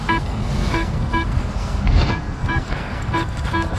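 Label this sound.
variometer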